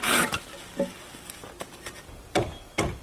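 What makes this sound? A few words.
hand saw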